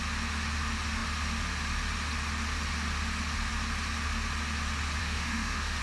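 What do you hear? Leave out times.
Light aircraft's piston engine and propeller droning steadily in cruise flight, with a constant rush of air over it.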